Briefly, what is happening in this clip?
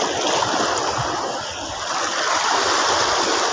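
Sea water washing and lapping against a rocky shore.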